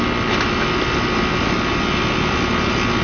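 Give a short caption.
Newly installed rooftop air-conditioning condensing unit running: a steady drone of compressor and condenser fan.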